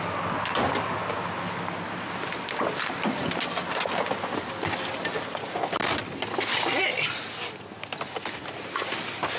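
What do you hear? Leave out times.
Pickup truck.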